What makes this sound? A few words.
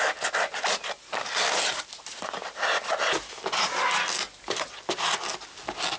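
knife scraping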